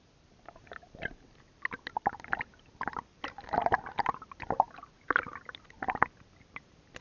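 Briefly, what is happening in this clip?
Sea water sloshing and gurgling around a camera held underwater, picked up from below the surface.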